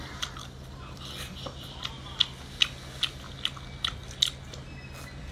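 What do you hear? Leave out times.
Close-up chewing of chili-coated seafood.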